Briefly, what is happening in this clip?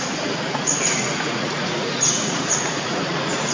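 Forest ambience of birds and insects.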